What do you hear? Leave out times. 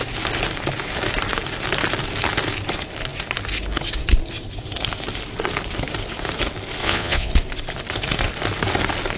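Hands crushing and crumbling dusty blocks of dyed gym chalk: a dense, irregular crunching crackle with soft powdery crumbling. A few sharp snaps stand out.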